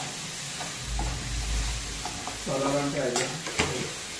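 Onion-tomato masala sizzling in a hot aluminium kadai while a steel spoon stirs it, with a few sharp clinks of the spoon against the pan in the second half.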